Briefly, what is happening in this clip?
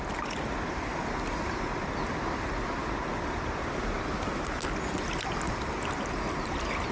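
Shallow river water running steadily around a wader's legs.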